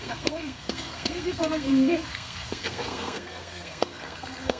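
Coconut milk boiling and sizzling in a wok as it cooks down, with the curds forming and the oil separating out. A metal spoon stirs it, scraping and clicking against the pan. A short voice sounds in the background about two seconds in.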